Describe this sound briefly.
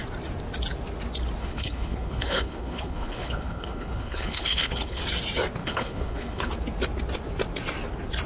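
Close-up eating sounds: crisp bites and chewing of a Nutella croffle topped with cream, with many small clicks.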